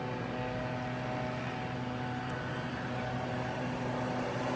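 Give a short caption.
A small wildland fire engine (brush truck) driving past.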